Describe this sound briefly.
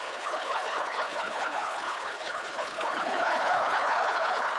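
Studio audience laughing and applauding together after a punchline, a long, loud wave of mixed laughter and clapping.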